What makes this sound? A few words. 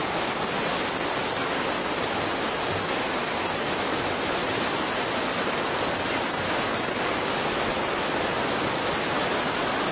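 insects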